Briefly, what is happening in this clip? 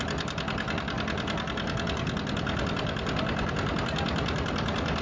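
Farm tractor engines running steadily near idle, at an even level throughout.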